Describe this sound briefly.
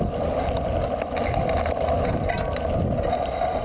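Steady wind rush and bumpy trail rumble on a helmet-mounted action camera riding along a dirt singletrack, with occasional sharp knocks from the rough ground.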